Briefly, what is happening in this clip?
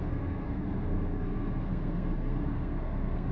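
Steady low rumble inside a car cabin from the car's engine running.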